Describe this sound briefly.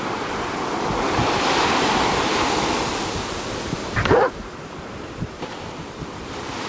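A dog barking over the steady wash of surf.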